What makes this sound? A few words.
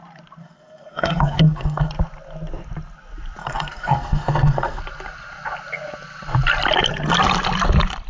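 pool water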